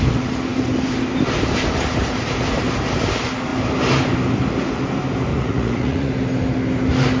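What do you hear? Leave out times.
Heavy machinery engines running steadily, a compact excavator working behind a dump truck, with a constant low hum and a rumble that rises and falls as it works.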